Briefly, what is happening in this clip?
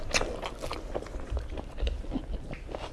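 A person chewing and smacking her lips while eating rice, smoked pork curry and boiled mustard greens with her fingers, with many short, sharp mouth clicks.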